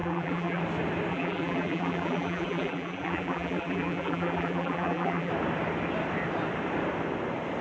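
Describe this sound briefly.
Steady roar of highway traffic, with the low, even hum of a heavy-duty tow truck's engine running underneath.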